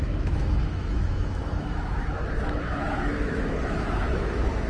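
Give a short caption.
City street traffic rumbling steadily.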